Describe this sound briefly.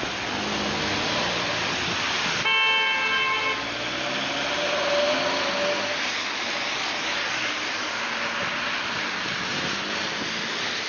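Cars passing on a wet, slushy road, their tyres hissing steadily.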